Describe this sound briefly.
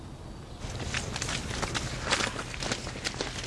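Footsteps of several people crunching on a dirt-and-gravel forest path.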